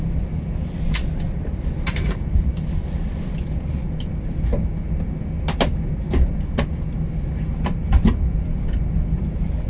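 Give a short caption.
Steady low hum inside the cabin of an Airbus A320 standing on the ground, with scattered sharp clicks and knocks in the cabin.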